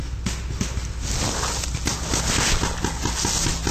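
Paintball markers firing, a string of sharp pops that starts sparse and picks up to about five shots a second about halfway through.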